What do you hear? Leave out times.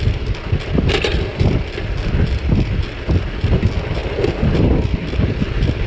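Wind buffeting the microphone while riding a heavy city-share bicycle on asphalt, a steady rumble of wind and rolling tyres. A few sharp knocks come through along the way.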